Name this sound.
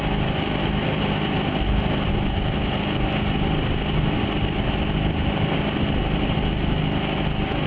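outboard motor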